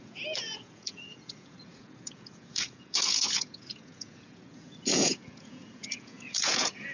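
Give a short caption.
Close-up sounds of eating boiled crawfish: irregular bursts of slurping and chewing.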